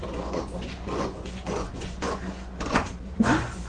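Scissors snipping through paper pattern sheet in a few irregular strokes, with paper rustling, as a V-neckline is cut out of a bodice draft.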